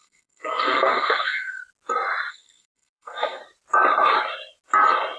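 Metal spatula scraping against a metal karai as browning chicken pieces are stirred through the oil, in about five separate strokes with short silences between.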